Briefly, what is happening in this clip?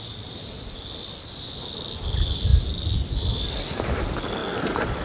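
A chorus of frogs calling: high-pitched trills made of fast, even pulses.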